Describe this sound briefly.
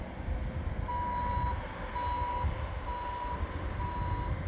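Skid steer's backup alarm beeping while the machine is in reverse, over its engine running.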